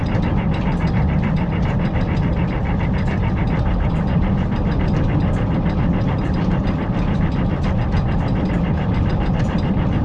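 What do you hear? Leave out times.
Belt-driven metal lathe running, its tool turning the outside diameter of a thin-walled bushing: a steady mechanical running noise with fast, dense ticking.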